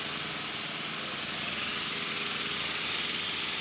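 Small engines of portable fire pumps running steadily under test.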